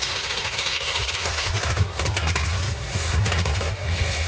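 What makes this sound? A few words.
car engine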